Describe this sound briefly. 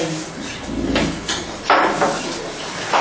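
Sharp knocks of objects handled on a lab bench.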